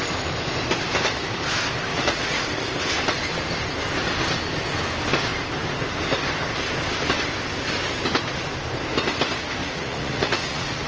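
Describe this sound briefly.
Double-stack intermodal freight train's loaded well cars rolling past steadily, a continuous low rumble of wheels on rail with many small clicks and clacks throughout.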